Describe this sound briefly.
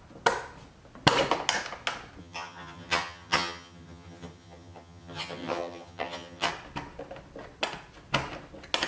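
Irregular metallic clicks and clinks of hand tools and bolts, coming in quick clusters with short gaps, as the rear diffuser fins are fastened up under a car's rear bumper.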